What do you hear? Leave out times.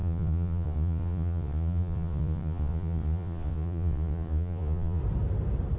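Steady road and tyre rumble inside the cabin of a 2022 Tesla Model 3 cruising at highway speed.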